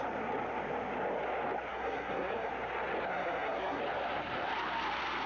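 Jet noise from a McDonnell Douglas F-4 Phantom II flying a low attack pass, its twin J79 turbojets heard as a steady, even rush that neither swells nor fades.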